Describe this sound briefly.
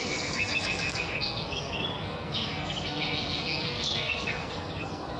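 Several songbirds singing in overlapping, varied phrases and fast trills, continuous and fairly loud, over a steady outdoor background.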